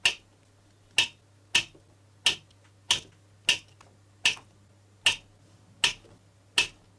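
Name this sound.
screwdriver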